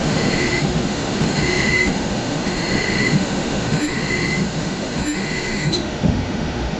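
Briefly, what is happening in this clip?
CNC lathe cutting a groove in a spinning metal part with a grooving insert, over the steady running of the machine.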